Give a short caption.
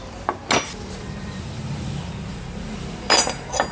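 Ground steel kris blade and a small steel piece set down on a wooden table, clinking against each other.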